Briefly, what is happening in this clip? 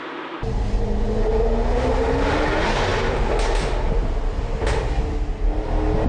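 Supercars accelerating away one after another, the first the McLaren 675LT's twin-turbo V8, each engine note climbing and dropping back at the upshifts.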